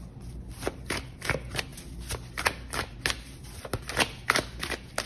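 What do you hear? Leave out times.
A tarot deck being shuffled by hand.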